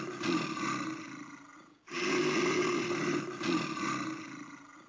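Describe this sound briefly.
Brown bear roaring over and over.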